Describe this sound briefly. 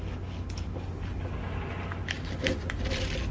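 Knife sawing through a baked focaccia.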